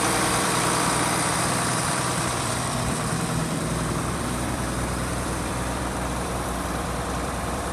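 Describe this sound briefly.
John Deere 4440 tractor's six-cylinder turbo diesel idling steadily.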